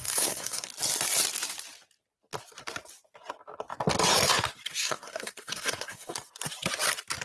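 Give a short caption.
A cardboard trading-card blaster box being cut and torn open by hand, its wrapping and cardboard tearing and crinkling in two long spells.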